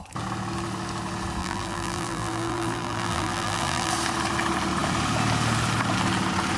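Engine of a silver BMW 5 Series Touring estate running at low revs as the car rolls slowly forward, a steady hum that grows gradually louder as it comes closer.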